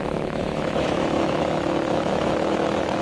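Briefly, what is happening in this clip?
Sport quad's engine running hard under load, heard from on board, with a steady rush of wind noise.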